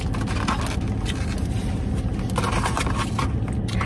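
Someone eating in a car, with small rustles, scrapes and clicks from handling food and paper wrapping, and one sharp click about three seconds in, over a steady low hum.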